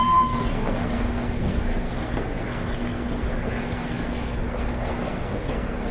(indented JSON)
{
  "title": "Xizhi Station, New Taipei City - soundwalk",
  "date": "2012-11-04 07:05:00",
  "latitude": "25.07",
  "longitude": "121.66",
  "altitude": "15",
  "timezone": "Asia/Taipei"
}